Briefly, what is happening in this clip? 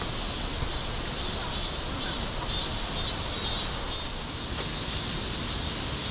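Insects calling in the summer forest, a rapid pulsing chirp that comes and goes, over a steady low rush of noise.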